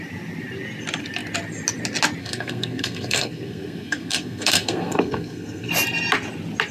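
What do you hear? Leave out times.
Irregular light clicks and clacks of small hard makeup items, such as cases, caps and pencils, being picked up and set down on a hard surface.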